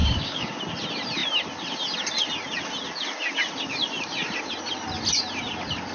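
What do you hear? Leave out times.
Aseel chicks peeping in quick, high chirps while hens cluck.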